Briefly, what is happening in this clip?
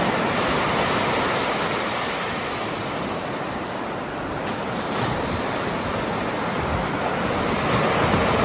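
Ocean surf breaking and washing up a sandy beach.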